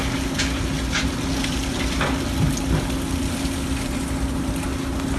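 Steady low rumble of storm wind, with a faint constant hum under it and a few faint light clicks.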